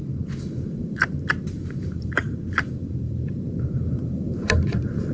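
Five sharp clicks over a steady low rumble of wind and handling noise, in two close pairs and then a louder single click near the end.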